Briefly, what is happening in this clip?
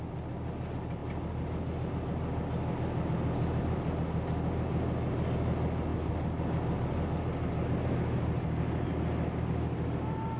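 Steady low drone of a passenger boat's engine heard from inside the cabin, with a rush of water and wind over it.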